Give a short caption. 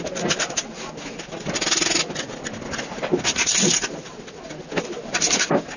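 Scratchy rubbing and scraping strokes, in an irregular rhythm, as cement residue is scrubbed by hand off the glazed faces of a tile-clad cement flower pot.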